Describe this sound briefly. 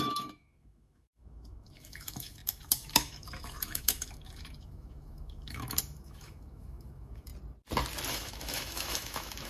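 Ice cubes dropped into a glass tumbler, clinking sharply against the glass.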